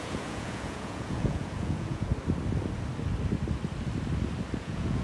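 Wind buffeting the microphone outdoors, an uneven low rumble with no distinct events.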